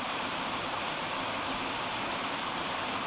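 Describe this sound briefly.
Steady rush of falling water from a waterfall, an even hissing wash with little low rumble that holds unchanged throughout.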